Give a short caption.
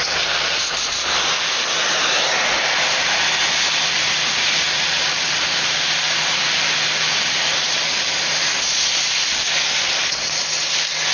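Angle grinder cutting through a trencher-chain rivet.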